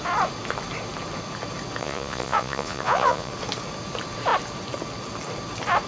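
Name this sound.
puppy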